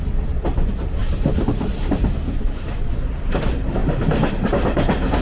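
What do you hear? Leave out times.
Running noise inside a 185 series electric limited express train: a steady rumble of the running gear with the wheels clattering over the rail joints.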